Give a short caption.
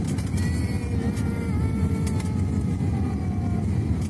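Steady cabin roar of an Airbus A320-family airliner on final approach, with jet engine and airflow noise heard from inside the cabin.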